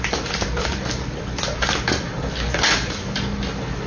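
Tarot cards being handled by hand on a tabletop as a card is drawn from the deck: a scattering of light clicks and taps, the sharpest one a little before the end.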